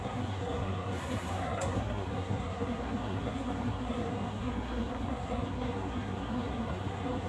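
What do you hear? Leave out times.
Steady mechanical hum inside a city bus standing in traffic, the bus's drivetrain and auxiliaries running at a constant pitch.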